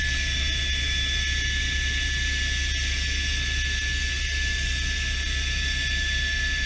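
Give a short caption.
Helicopter in flight heard from inside the cabin: a steady high-pitched engine whine over a low rotor drone and a constant rushing hiss.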